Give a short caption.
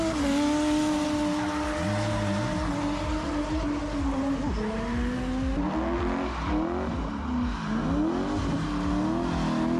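Drift cars' engines revving up and down as they slide through a corner, with tyres squealing.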